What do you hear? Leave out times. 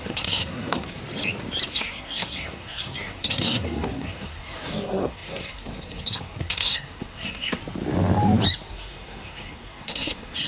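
Wild birds chirping.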